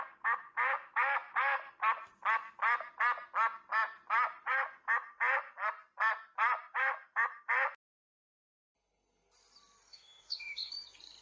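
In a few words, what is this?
duck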